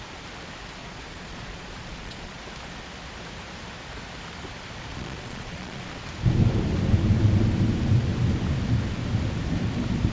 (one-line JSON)
{"title": "Colchester, Essex, UK - Thunderstorm over Colchester", "date": "2014-07-13 21:00:00", "latitude": "51.87", "longitude": "0.88", "altitude": "38", "timezone": "Europe/London"}